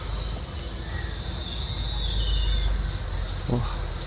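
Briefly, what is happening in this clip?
Chorus of insects, a steady high-pitched pulsing buzz.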